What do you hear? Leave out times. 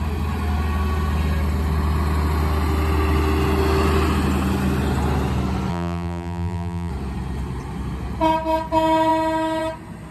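A procession of farm tractors driving past one after another, their diesel engines running steadily and swelling as each one passes close.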